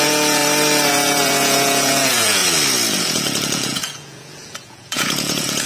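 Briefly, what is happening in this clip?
Small two-stroke 26cc brush-cutter engine, a Maruyama 263 badged Kubota, revved by hand at the carburettor.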